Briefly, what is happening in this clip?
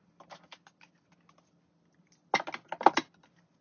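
Irregular clicks and knocks of plastic makeup palettes and compacts being handled and set into a drawer, and of drawers being pulled open.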